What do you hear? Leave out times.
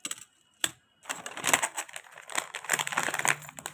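Bubble wrap and plastic packaging crinkling as they are handled.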